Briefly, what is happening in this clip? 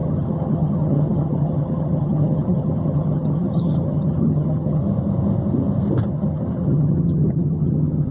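Pickup truck engine heard from inside the cab: idling with a steady low pulse.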